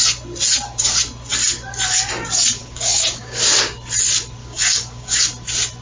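Foam sponge brush stroking Mod Podge onto fabric laid on cardboard: soft rubbing swishes repeated evenly, about two strokes a second.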